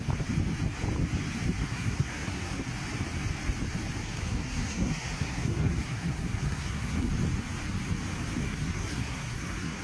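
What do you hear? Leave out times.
Continuous noise of heavy rain and rushing floodwater.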